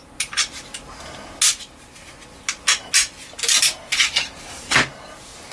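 Glock 17 Gen 4 pistol being field-stripped by hand: an irregular series of sharp clicks and clacks as the slide comes off the frame, the recoil spring assembly is handled, and the parts are set down.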